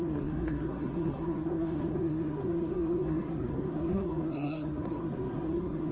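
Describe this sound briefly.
Air fryer running with a steady fan hum. Over it, a fork clinks and scrapes against a bowl a few times while chicken pieces are coated in batter.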